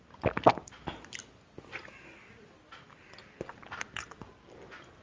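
Slurping and swallowing tomato soup sipped from a stainless steel bowl: a handful of short slurps with pauses between them, the loudest about half a second in.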